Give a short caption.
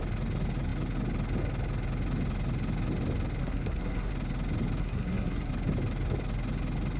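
Fiat 70-66 tractor's diesel engine running steadily under load while pulling a mower, heard from inside the cab.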